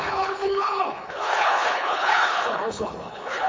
Student activism, Rock Band songs for the student activism, Students and the public to participate live recordings, People and students occupied the Legislative Yuan
Zoom H6+ Rode NT4